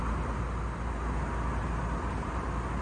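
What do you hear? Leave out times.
Steady cabin noise inside an Airbus A320neo airliner: an even, unbroken rush of air with a deep low hum underneath.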